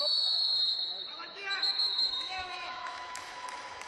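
A referee's whistle blown in one long, steady, shrill blast of about two seconds to end the wrestling bout, with shouts and a few thuds on the mat around it.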